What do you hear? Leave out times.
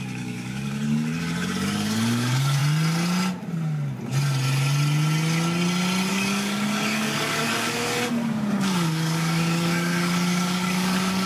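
Datsun 280Z's straight-piped straight-six, heard from inside the cabin, pulling hard through the gears.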